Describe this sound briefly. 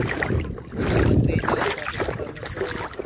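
Shallow river water flowing and rippling over rocks.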